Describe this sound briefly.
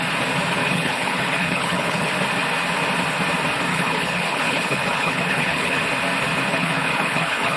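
Old band sawmill running steadily, its band-saw blade cutting lengthwise through a log.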